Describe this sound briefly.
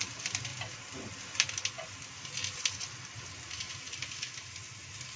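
Eggplant pieces sizzling faintly in a non-stick wok. Wooden chopsticks click and tap irregularly against the pan as the pieces are turned over.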